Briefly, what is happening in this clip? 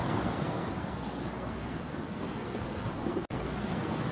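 Sea waves breaking and washing over shoreline rocks.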